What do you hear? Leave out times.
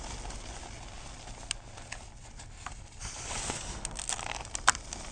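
Fingers pressing and squeezing cornstarch crunchies and gym chalk powder by hand, giving a crackly, crumbly crunch. It comes in bursts of crunching.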